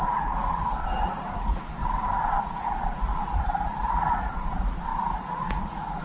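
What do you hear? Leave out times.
A distant flock of sandhill cranes calling: many faint calls overlapping one after another without a break. A few faint high chirps sound over them.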